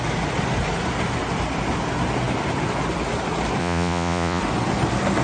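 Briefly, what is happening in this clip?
Several O gauge model trains running at once on three-rail tinplate track: a steady, dense rumble of wheels on the metal rails and electric motors, swelling briefly a few times.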